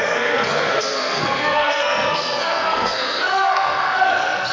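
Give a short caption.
Basketball being dribbled on a hardwood court during a game in a large indoor gym, with voices calling out over the play.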